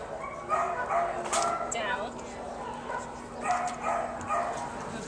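Dogs yipping and barking in short bursts of bending pitch, mixed with indistinct voices.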